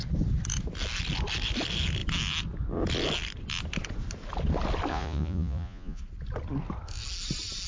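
Handling noise from a fly rod, reel and line: irregular clicks, rubs and scrapes as the line is stripped in by hand and cast again. A steady low rumble runs underneath, and a hiss of about a second comes near the end.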